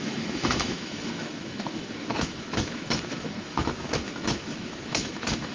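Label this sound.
tool strikes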